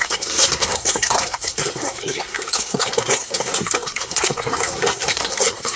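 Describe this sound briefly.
Wild boar sow and piglets eating from a wooden trough, a dense, irregular run of wet chewing and slurping smacks.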